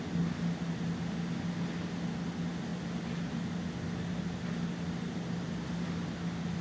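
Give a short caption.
Steady low mechanical drone with a constant hum, unbroken throughout.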